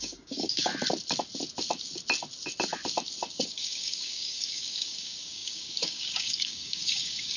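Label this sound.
washing chicken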